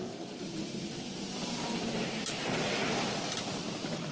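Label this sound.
ratchet wrench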